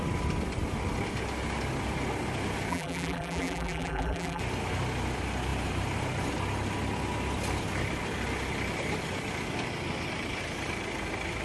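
Mahindra 575 DI tractor's four-cylinder diesel engine running steadily under load as it tows, with road noise from the tyres.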